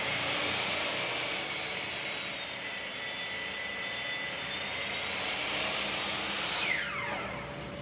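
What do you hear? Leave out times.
An electric power tool's motor, after a couple of clicks, spins up with a rising whine and runs steadily at a high pitch.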